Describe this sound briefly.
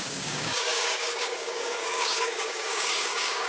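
Garden-hose spray nozzle jetting water onto a split air conditioner's indoor coil, the runoff splashing into a plastic bucket.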